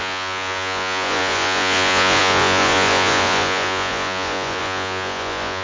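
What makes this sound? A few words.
ocean waves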